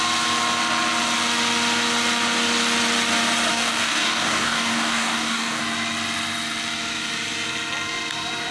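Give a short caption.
Radio-controlled scale model of a Bell UH-1N twin Huey (Bell 412) helicopter flying past, its rotors and drive giving a steady whine of several even tones.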